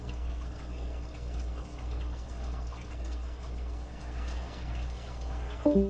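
Steady low electrical hum with faint background hiss, and a brief voice-like sound about five and a half seconds in.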